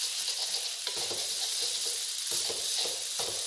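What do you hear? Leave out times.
Fried rice sizzling steadily in a metal wok while a wooden spatula stirs and scrapes it, with sharp clacks of the spatula against the wok.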